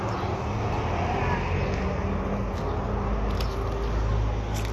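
A steady low outdoor rumble that grows slightly louder about a second in, with a few faint clicks.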